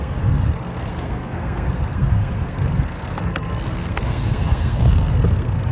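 Wind buffeting the microphone, an uneven low rumble, with a faint high hiss and scattered small clicks from about half a second in.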